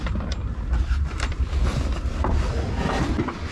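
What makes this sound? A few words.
footsteps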